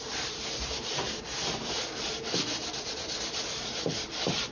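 Gloved hand smearing charcoal across a canvas textured with modeling paste: repeated rough rubbing strokes with a few brief squeaks. The rubbing stops abruptly just before the end.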